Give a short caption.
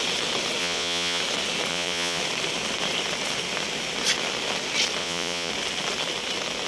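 Steady rain falling, an even hiss with a few faint taps scattered through it.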